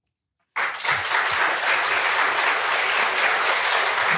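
Audience applauding, starting abruptly about a second in after a moment of silence and going on steadily.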